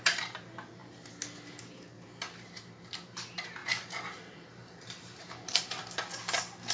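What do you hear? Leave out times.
Scissors snipping through packing tape, with small plastic packaging handled around it.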